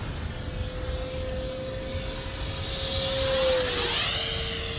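Electric 3D-printed Mirage 2000 RC jet flying past: a steady motor whine with a rush of air that grows louder as it nears. Its pitch drops as it passes about four seconds in.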